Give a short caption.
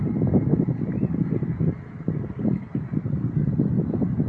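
Wind buffeting the microphone.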